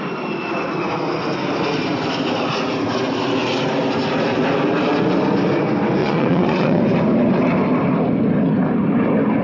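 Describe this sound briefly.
Military jet flying low overhead.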